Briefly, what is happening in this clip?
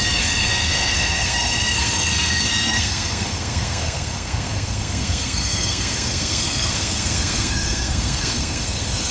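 Freight cars, tank cars and covered hoppers, rolling slowly past with a steady low rumble of wheels on rail. High-pitched wheel squeal comes and goes several times.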